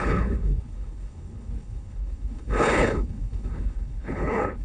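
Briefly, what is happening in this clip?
Three short, quiet breaths out.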